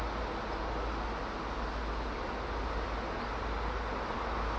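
Steady outdoor background noise: an even, unbroken deep rumble with a hiss over it.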